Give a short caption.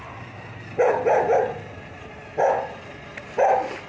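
A dog barking.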